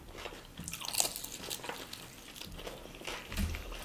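Crunching and chewing of crispy-battered Korean fried chicken, with a sharper crunch about a second in.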